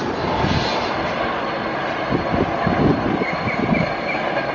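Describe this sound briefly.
Express train hauled by a WAP 7 electric locomotive passing close at speed: loud rushing noise with wheels clattering over the rail joints.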